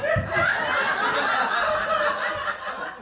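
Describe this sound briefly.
Audience laughing throughout.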